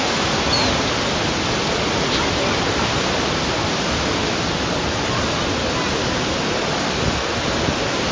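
Steady rush of a large cruise ship's wake churning and foaming behind the stern.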